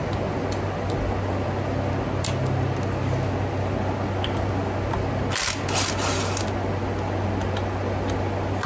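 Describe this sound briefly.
Small metal parts and hand tools clicking and clattering a few times while a small engine's carburetor is taken apart.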